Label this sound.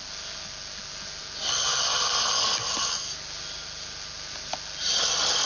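snoring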